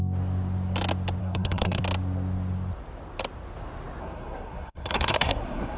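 Bursts of rapid, sharp mechanical clicking, heard a few times, over a steady low drone that cuts off about three seconds in.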